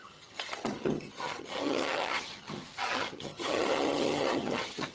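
Small hand plane shaving the top edge of a wooden clinker boat plank to bevel it: a short stroke about a second in, then two longer, even strokes about two and four seconds in.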